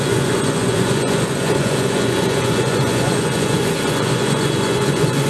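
Robinson R66 helicopter's Rolls-Royce RR300 turbine engine and main rotor running steadily on the ground, a continuous turbine whine with high steady tones over the rotor noise.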